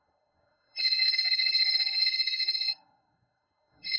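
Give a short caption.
Telephone ringing: three rings separated by short gaps.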